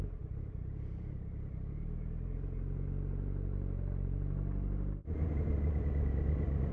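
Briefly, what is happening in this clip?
Yamaha FZ1N motorcycle's inline-four engine running steadily, its tones unbroken.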